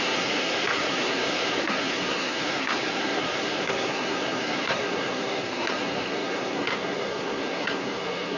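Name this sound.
metronome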